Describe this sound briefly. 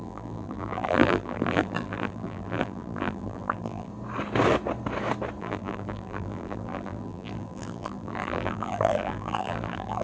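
A lump of white, frosty ice being bitten and chewed close to the microphone: irregular crunches throughout.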